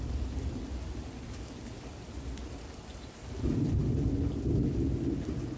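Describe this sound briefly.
Thunder rumbling in a rainstorm.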